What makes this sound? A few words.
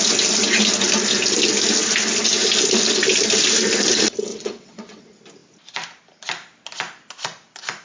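water tap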